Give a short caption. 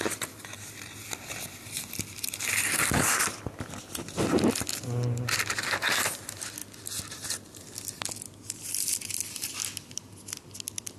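Hands handling an earbuds' cardboard box and its packaging: scattered clicks and rustles.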